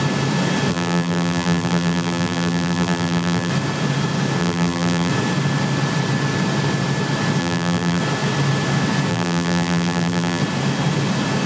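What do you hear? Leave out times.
Helicopter engine and rotor heard from inside the cabin in flight: a loud, steady drone with a thin, constant high whine over it.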